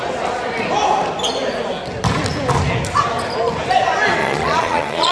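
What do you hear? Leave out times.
Indoor volleyball rally in a large gym: players' voices calling and shouting over one another, with repeated sharp thumps of the ball being struck and hitting the floor.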